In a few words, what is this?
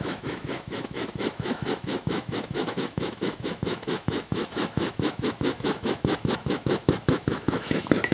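pet hair brush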